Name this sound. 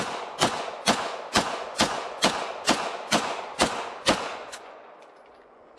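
pistol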